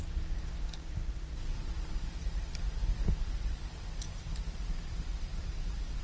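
Low, gusting wind rumble on the microphone, with a few faint, sharp clicks as a caught fish is handled and unhooked.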